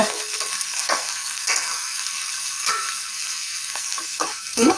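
Chopped onion, capsicum, cabbage and green chillies sizzling in oil in a stainless steel pot, with a steady hiss, while a spatula stirs them and scrapes and clicks against the pan several times.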